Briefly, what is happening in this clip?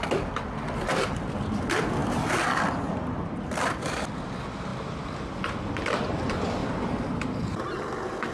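Skateboard wheels rolling, with a dozen or so sharp pops and clacks of the board from tricks and landings.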